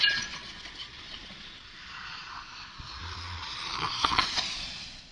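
Car crash on a wet road: glass breaking and debris clattering in a rapid run of sharp clinks that dies away about half a second in. A steady hiss follows, with a few more knocks near the end.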